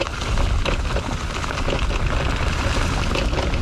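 Mountain bike rolling fast down a dirt trail: tyre noise with many quick clicks and rattles from the bike, over a low rumble of wind on the action camera's microphone.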